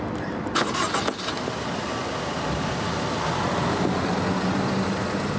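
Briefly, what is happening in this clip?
Car engine running at a standstill under steady street noise.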